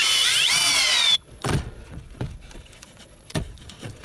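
Cordless drill/driver backing out a Phillips screw from the factory radio's mount, its motor whine rising and falling in pitch and then cutting off suddenly about one and a half seconds in. A few plastic knocks and clicks follow as the radio unit is pulled loose from the dash.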